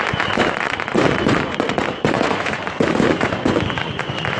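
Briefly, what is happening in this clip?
Fireworks display.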